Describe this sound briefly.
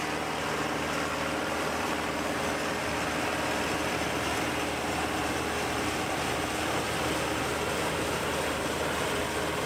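John Deere 3020 tractor running under load, driving a John Deere 9501 pull-type combine whose threshing machinery runs steadily alongside the engine.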